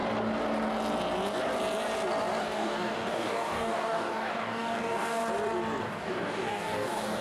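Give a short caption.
A pack of Pro4 race trucks racing, with several engines running at once. Their engine notes rise and fall again and again as the trucks pass.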